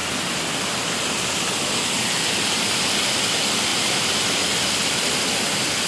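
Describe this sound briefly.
Water rushing steadily over a weir, a constant even roar of falling water.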